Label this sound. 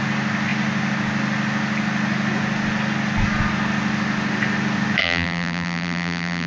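hum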